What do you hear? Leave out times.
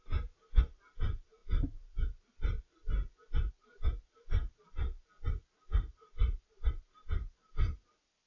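Kapalabhati yoga breathing.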